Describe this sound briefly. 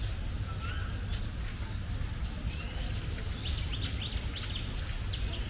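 Small birds chirping and calling repeatedly in short notes, some of them quick rising whistles, over a steady low rumble.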